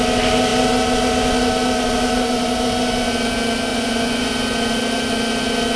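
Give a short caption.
QAV210 quadcopter's motors and propellers whining steadily in flight, heard through the onboard action camera's microphone.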